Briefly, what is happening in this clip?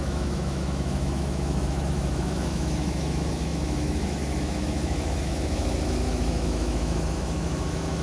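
Malkit 997 combine harvester running steadily, its engine and threshing machinery humming at a constant pitch while the unloading auger pours grain into a trailer.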